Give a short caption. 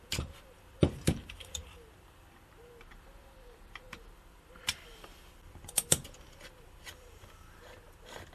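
Irregular small clicks and knocks of a screwdriver and loose metal parts against a cheap Chinese carburetor as its screws are worked out and the float bowl is taken off.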